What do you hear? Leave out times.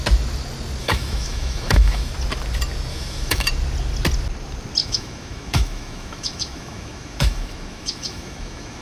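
Garden hoe chopping into dry, clumpy soil.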